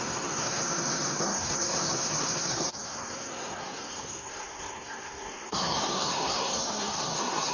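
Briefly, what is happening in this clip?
Oxy-acetylene torch with a rosebud heating tip burning with a loud, steady rushing hiss as it heats a steel hinge.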